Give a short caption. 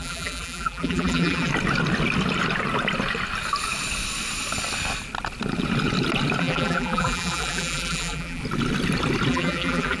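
Scuba diver breathing through a regulator underwater.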